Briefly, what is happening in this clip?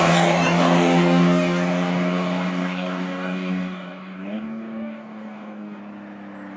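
Hill-climb race cars driven at full throttle.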